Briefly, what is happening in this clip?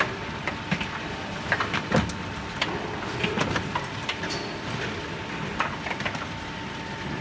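Pneumatic battery leak tester cycling.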